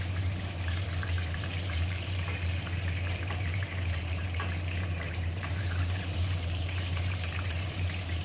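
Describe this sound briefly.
Chicken wings sizzling in shallow frying oil in a wok: a steady crackling hiss, with now and then a light click of wooden chopsticks against the pan. A steady low hum runs underneath and is the loudest part of the sound.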